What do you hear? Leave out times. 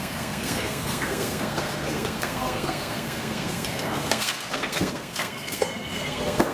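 Wheeled steel bakery rack loaded with taralli rattling and clattering as it is rolled into a rack oven, with many metal clicks and knocks over a steady background noise.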